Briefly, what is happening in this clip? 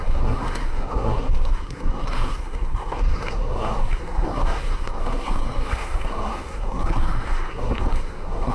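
Skateboard wheels rolling on an asphalt pump track, the rolling noise swelling and fading in a steady rhythm as the rider pumps over the rollers, with a few sharp clicks.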